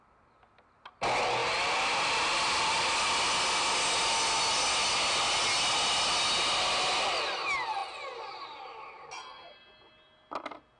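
Craftsman Laser Trac miter saw starting abruptly about one and a half seconds in and running loud and steady for about six seconds while its blade is brought down through a painted wooden board. It is then switched off and spins down in a falling whine. A click and a short clatter of knocks follow near the end.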